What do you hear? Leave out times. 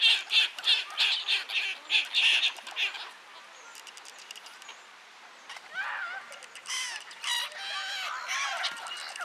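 A flock of black-headed gulls calling as they squabble over food on the water.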